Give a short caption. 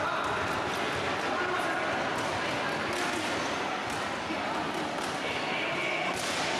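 Boxing gloves smacking coaches' focus mitts in irregular runs of sharp hits, from several pairs working at once. Under them runs a steady murmur of crowd voices in a large sports hall.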